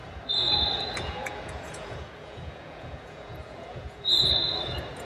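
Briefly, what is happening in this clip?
Wrestling-arena ambience.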